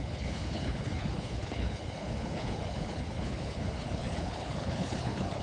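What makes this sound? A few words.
freight train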